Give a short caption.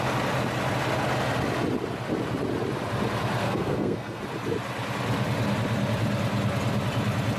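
Chevrolet 454 big-block V8 idling steadily.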